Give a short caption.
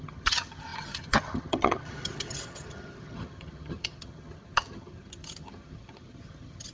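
Metal hand tools and small parts clinking and clicking as they are handled during work on the transmission, in many irregular strikes.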